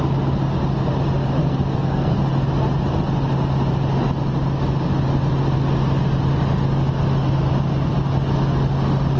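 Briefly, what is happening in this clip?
Helicopter in flight.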